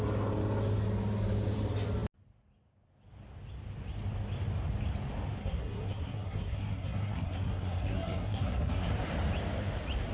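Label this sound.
engine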